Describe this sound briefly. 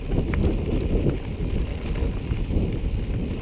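Mountain bike ridden over a rough dirt trail: continuous tyre rumble and rattle of the bike, mixed with wind noise on the microphone.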